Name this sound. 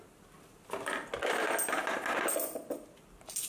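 coin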